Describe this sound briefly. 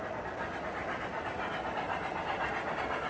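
Model freight train of metal-wheeled refrigerator cars rolling past close by on three-rail track: a steady rumble of wheels on the rails.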